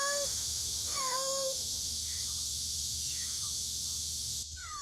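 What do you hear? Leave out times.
Kitten meowing loudly and repeatedly.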